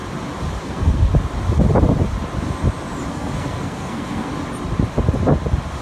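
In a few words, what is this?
wind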